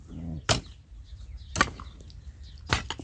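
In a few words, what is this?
hoe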